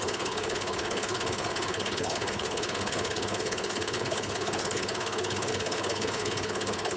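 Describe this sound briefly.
Super 8 film projector running steadily, its mechanism making an even mechanical whir.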